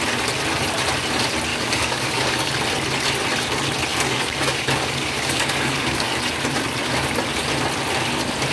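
Hot cooking oil sizzling steadily with fine crackling as turon (banana spring rolls) fry in it.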